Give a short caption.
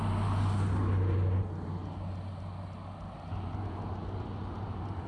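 A pickup truck's engine and exhaust accelerating past.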